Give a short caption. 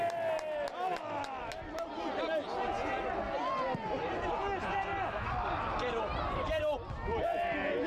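A football crowd shouting and chanting, many voices overlapping throughout.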